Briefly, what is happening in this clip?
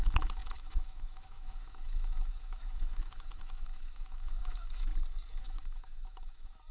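Mountain bike rolling fast down a rough dirt trail, heard through a chest-mounted action camera: wind buffets the microphone and the tyres and frame rattle over the bumps.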